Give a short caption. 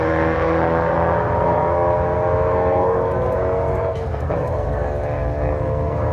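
Two cars accelerating hard side by side in a drag race, their engines climbing steadily in pitch.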